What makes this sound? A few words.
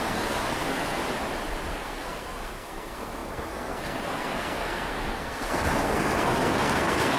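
rushing noise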